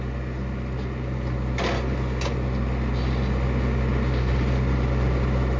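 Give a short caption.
John Deere 85G compact excavator's diesel engine running with a steady low hum that grows steadily louder as the bucket digs into a root wad and brush pile under hydraulic load.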